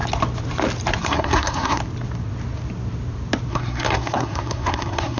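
Clear plastic pouches of a travel roll-up bag crinkling and rustling as skincare tubes and bottles are pushed into them, with scattered light clicks and taps. The handling comes in two spells with a short lull in the middle.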